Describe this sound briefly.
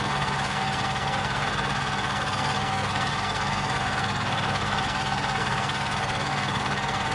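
Film projector running steadily: a constant motor hum and mechanical whir with no change in pace.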